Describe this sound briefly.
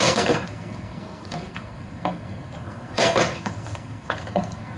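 Partly filled plastic water bottle being flipped again and again, each landing a sharp knock as it hits the Rubik's cube, mat and floor and topples.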